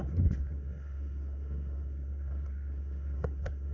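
A car door unlatched and swung open, followed by a steady low engine hum at idle and a few light clicks.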